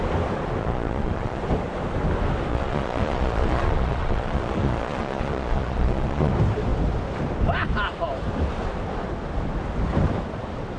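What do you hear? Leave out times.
Green River water rushing and churning steadily around a drift boat, with wind buffeting the microphone.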